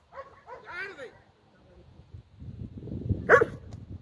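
A working dog gripping a helper's bite suit lets out high-pitched whining yips about half a second and a second in. Low rumbling builds over the last second and a half, topped by one sharp, loud bark near the end.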